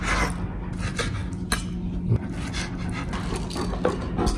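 Knife and fork cutting cooked steak on a plastic cutting board, then metal tongs setting the pieces on plates: light scraping and clinking of utensils, with one sharp click about one and a half seconds in.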